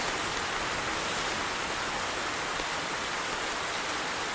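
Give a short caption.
Steady rain falling on a flat rooftop and on a clear plastic umbrella.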